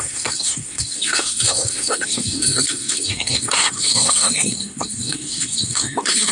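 Hot oil sizzling in a steel wok as fried scorpions and centipedes are scooped out, with a metal ladle scraping and clicking against the pan. The sound drops away near the end.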